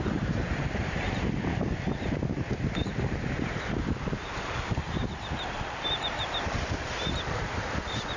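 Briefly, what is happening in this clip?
Wind buffeting the camera's microphone outdoors, an uneven gusty rumble that rises and falls without let-up.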